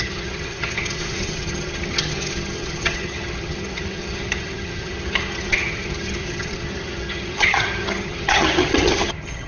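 Hot oil with leftover bits of fried fish cake sizzling faintly in a frying pan, a fine steady crackle over a steady hum. A few sharper clicks come near the end.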